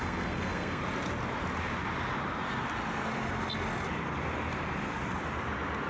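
Road traffic passing on a divided highway: a steady wash of car engines and tyre noise.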